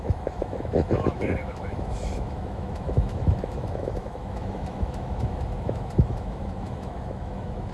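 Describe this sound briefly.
Cab noise of a vehicle driving on a wet highway: a steady low rumble of engine and tyres on the wet road, with many irregular clicks and knocks.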